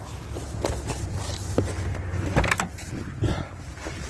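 Ford F-150 pickup engine idling with a low, steady hum while it warms up in the cold, heard from behind the truck. A few light knocks and clicks come over it.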